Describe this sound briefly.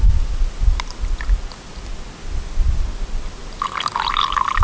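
Coffee poured from a moka pot into a cup.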